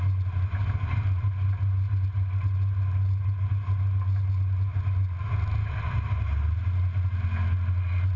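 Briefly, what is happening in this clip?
1994 Ford Bronco driving slowly over dirt and rock, heard from beneath the truck: a steady low engine and drivetrain rumble.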